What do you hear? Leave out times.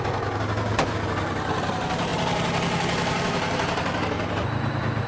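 A tank's diesel engine running loudly at close range, with a strong low hum.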